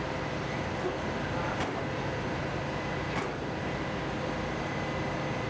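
McLaren 570S twin-turbocharged V8 idling steadily, with voices in the background and two short sharp clicks, about one and a half and three seconds in.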